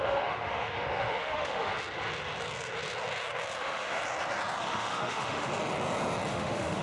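Fighter jet's engine noise during a display flight: a steady, loud rush of jet noise.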